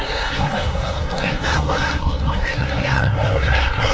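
A Polaris Slingshot's engine and road noise making a steady low rumble in the open cockpit while driving, with voices calling out and singing over it.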